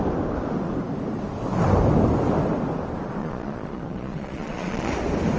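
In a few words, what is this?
ocean waves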